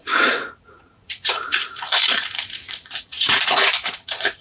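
Foil trading-card pack wrapper being torn open and crinkled by hand: a run of irregular crackling rustles, loudest about three and a half seconds in.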